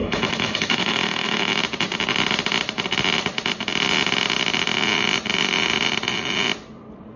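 Electric welding arc crackling through one continuous weld of about six seconds, starting just after the beginning and cutting off suddenly near the end.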